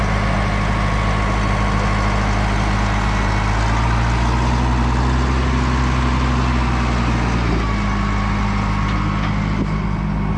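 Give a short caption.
Wheel loader's diesel engine running under load while towing a heavy trailer, its pitch rising and falling several times as the throttle changes.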